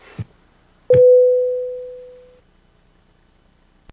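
A single sharp gavel strike on the bench, marking a recess, followed by a clear ringing tone that fades over about a second and a half. A faint knock comes just before it.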